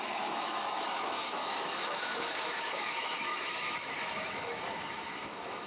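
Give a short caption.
Steady hiss of steam from a standing BR Standard Class 9F locomotive.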